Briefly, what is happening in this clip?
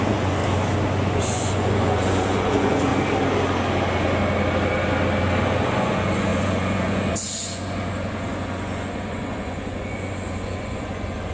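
Great Western Railway HST short set with Class 43 power cars, MTU diesel engines, running steadily as the train passes close and moves away, with faint wheel squeal on the curving track.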